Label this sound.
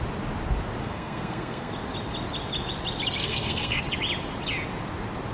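wind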